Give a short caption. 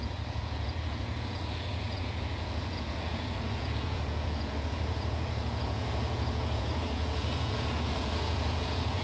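An approaching passenger train hauled by a diesel locomotive: a low, steady engine drone grows louder.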